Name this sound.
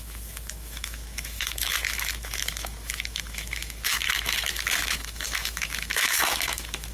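card pack wrapper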